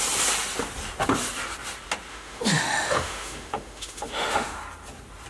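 A breaker bar on a 12-point socket being heaved against a stuck driveshaft-to-rear-differential flange bolt: faint clicks and rubbing from the tool. The bolt gives way a little without any loud crack.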